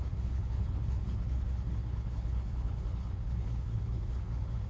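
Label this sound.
car engine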